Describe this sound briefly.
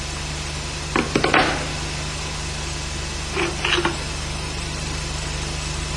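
A few short metallic clicks and clunks as the clutch is pulled off the crankshaft of an MZ EM 251 motorcycle engine with a screw-type clutch puller and lifted away by hand.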